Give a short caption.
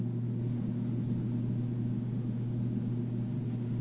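A steady low hum, with a few small clicks and taps of pliers and solder wire being set on the pistons of an open engine block.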